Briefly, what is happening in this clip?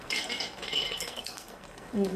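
Chopsticks and metal spoons clinking and tapping against ceramic bowls and plates while people eat, a scattering of short clinks, a few of them ringing briefly.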